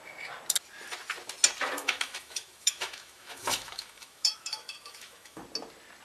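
Hand ratchet, extension and 14 mm socket clicking and clinking together as they are snapped into place and handled: scattered irregular metal clicks.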